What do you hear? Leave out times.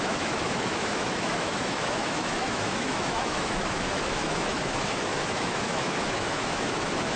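Fast-flowing river rushing over rocks, a steady, even roar of water.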